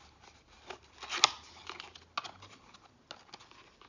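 Packaging being handled and opened by hand: scattered rustles and small clicks, with one sharp click about one and a half seconds in.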